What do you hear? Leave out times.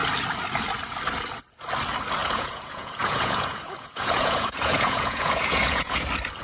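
Water falling in many thin streams from a toy water table's waterfall and splashing into its shallow pool, a steady trickling patter.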